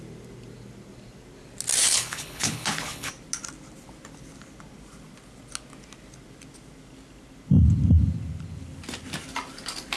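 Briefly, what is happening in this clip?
Hands handling small pieces of card or plastic sheet on a hard work surface.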